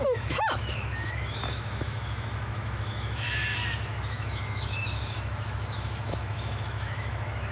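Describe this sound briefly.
Zwartbles sheep bleating.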